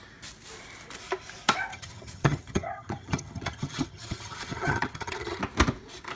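Hard plastic parts of a Marineland Magna Flow 360 canister filter knocking and clicking as the motor head is worked down onto the canister. The knocks are scattered and irregular, the loudest about two and a half seconds in and near the end.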